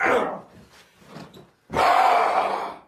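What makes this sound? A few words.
vocal cry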